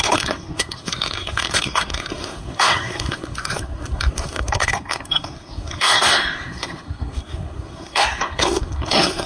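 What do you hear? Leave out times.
Objects being handled and set down.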